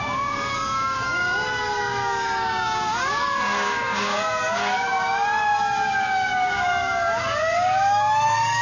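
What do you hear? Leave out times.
Fire engines' engines rumbling.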